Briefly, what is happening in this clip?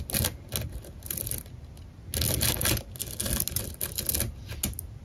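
Weak-magnet ferrite pebbles clicking and clattering together in a heap in a metal tin as they are stirred and pulled out in clumps.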